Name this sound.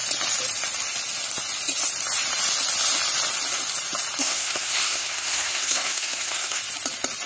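frying oil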